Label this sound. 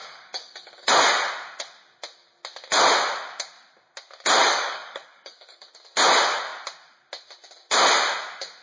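pistol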